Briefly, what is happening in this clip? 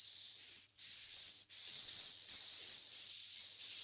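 Swiftlet (burung walet) calls: fast, high-pitched buzzy twittering in runs with short breaks between them. This is the 'inap' roosting call, played as a lure to draw swiftlets into a bird house to roost and nest.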